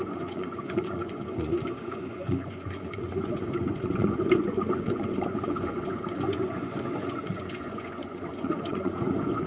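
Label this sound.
scuba bubbles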